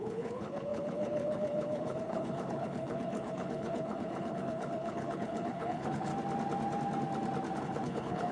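Electric domestic sewing machine stitching a zig-zag buttonhole side. The motor whine rises as it speeds up at the start, runs steadily over rapid needle strokes, picks up a little about five and a half seconds in, then winds down and stops near the end.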